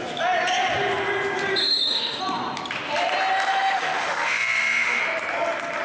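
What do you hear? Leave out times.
Indoor basketball game: the ball bouncing on the hardwood court amid indistinct shouts and calls from players and spectators, echoing in the gym.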